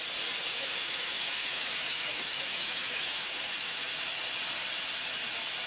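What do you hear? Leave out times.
Steady hiss of running water, unbroken and even in level.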